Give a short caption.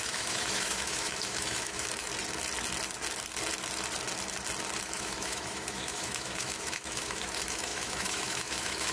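Chicken wings frying in a stainless steel pan: fat sizzling and crackling in a dense, steady spatter of small pops, with a steady hum underneath.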